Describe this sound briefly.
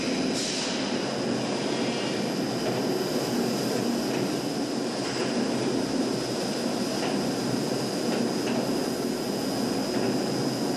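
Large extrusion blow-moulding machine for plastic drums running: a loud, steady machine din with a constant high whine, and a few light knocks and clatters now and then.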